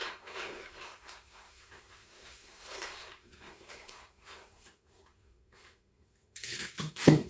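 Christmas wrapping paper rustling and crinkling in short, soft bursts as presents are folded and taped. About six and a half seconds in comes a louder, sharper cluster as tape is pulled and torn from a desk tape dispenser.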